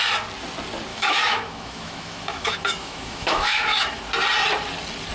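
Metal spatula scraping under smash burger patties on a hot griddle top, four short scrapes over the steady sizzle of the frying meat.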